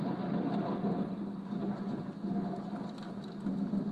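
Thunder rumbling and slowly dying away over heavy rain falling on a street and trees, with a few small ticks of drops.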